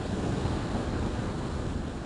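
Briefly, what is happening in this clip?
1988 BMW 325is at speed, heard from a bumper-mounted camera: a steady heavy rush of wind buffeting the microphone and tyre and road noise.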